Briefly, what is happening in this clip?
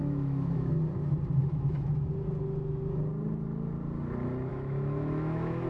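V8 race car engine heard from inside the cabin: its note falls as the driver lifts off the throttle for a corner.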